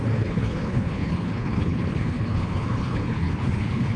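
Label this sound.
ambient noise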